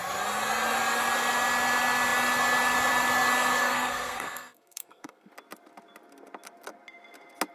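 Electric heat gun blowing hot air, its fan spinning up with a slight rise in pitch at the start, then running steadily before it is switched off about four and a half seconds in. It is warming a dented car door panel before a glue pull. Faint small clicks follow.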